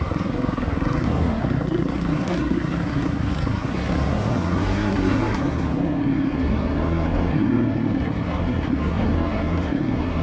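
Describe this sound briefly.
Dirt bike engines on a rocky hardpack trail, the nearest engine's note rising and falling with throttle and gear changes, over a noise of rolling tyres, stones and chassis clatter. The rider ahead is on a Honda CRF450RL with a single-cylinder four-stroke engine.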